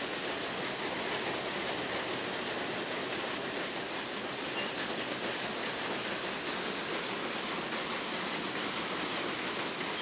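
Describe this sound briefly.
Several rapier looms running together, a steady, rapid mechanical clatter.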